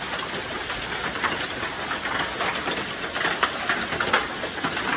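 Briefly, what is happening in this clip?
Hail and heavy rain falling, a steady hiss with many scattered sharp clicks of hailstones striking a wooden porch deck and lawn.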